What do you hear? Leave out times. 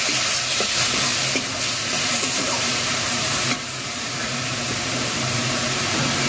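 Coconut and green chilli paste sizzling in hot mustard oil in a steel kadai while a spoon stirs and scrapes it around the pan. The sizzle drops in level abruptly a few times.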